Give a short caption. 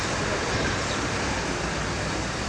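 Steady road traffic noise with a low engine hum running throughout.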